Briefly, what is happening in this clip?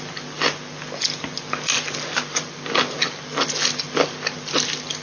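Close-miked eating sounds: irregular crisp crunching bites and chewing of fresh raw vegetables and food, over a faint steady low hum.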